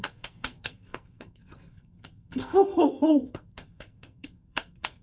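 Palms slapping aftershave splash onto a freshly shaved face, about four quick slaps a second. A short voiced exclamation in the middle of the slapping is the loudest sound.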